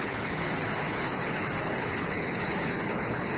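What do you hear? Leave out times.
Machinery of an extruded snack-chip production line running: a steady, loud mechanical din with a few faint steady whines.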